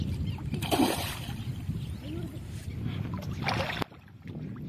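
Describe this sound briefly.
A hooked fish splashing in shallow water at the rocky edge as it is drawn in on the line, with two sharp splashes.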